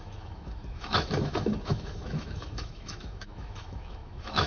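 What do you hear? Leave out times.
Stunt scooter wheels rolling on concrete.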